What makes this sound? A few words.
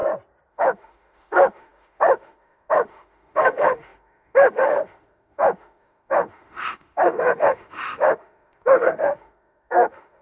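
dog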